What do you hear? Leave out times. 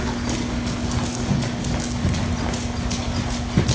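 Hoofbeats of a ridden horse moving around an indoor arena on sand footing, a continuous run of soft hoof strikes.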